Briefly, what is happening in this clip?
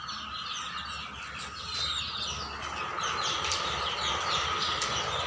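A flock of young chickens peeping and chirping in many short, high calls without pause, over a steady faint whine.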